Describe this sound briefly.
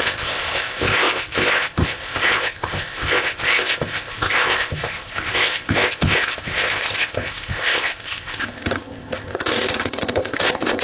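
Hands squeezing and pulling apart thick fluffy slime, giving a dense run of crackling, tearing sounds.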